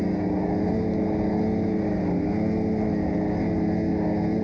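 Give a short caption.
Ski-Doo Summit 850 snowmobile's two-stroke engine running at a steady speed along a snowy trail.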